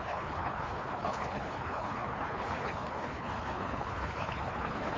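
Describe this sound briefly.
Steady outdoor ambience.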